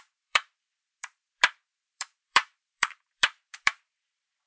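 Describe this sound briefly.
Small metal magnetic balls snapping together.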